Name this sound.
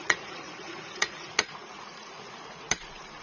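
knocks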